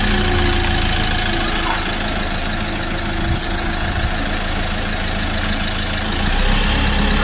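Chausson motorhome's diesel engine running low and steady as it creeps forward at walking pace, with a few brief sharp clicks about halfway through.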